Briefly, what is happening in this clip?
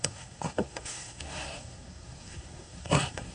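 A flat-blade screwdriver prying at a plastic fuel-line release clip on a fuel pump's tank cap: scattered clicks and scrapes of metal on plastic, with a few sharp knocks.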